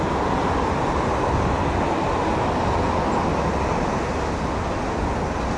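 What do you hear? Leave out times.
Jet engines of an approaching Airbus A319 airliner, its CFM56 turbofans at approach power: a steady rumble with a thin whine over it, growing slightly louder as the aircraft comes in to land.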